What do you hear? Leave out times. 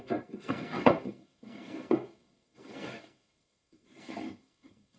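Solid-wood drawers of bandsaw boxes sliding out and back in, wood rubbing on wood in repeated scraping strokes with short pauses, and a few light knocks as drawers and box parts meet.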